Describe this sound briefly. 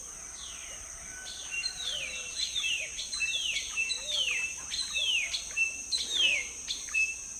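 Outdoor ambience of small birds chirping in rapid runs of short descending notes, over a steady high-pitched drone.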